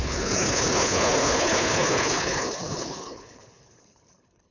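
Quarry rock blast shot with ANFO (ammonium nitrate fuel oil): a loud, sustained roar of the detonation and the heaving, falling rock, which fades away over the last two seconds.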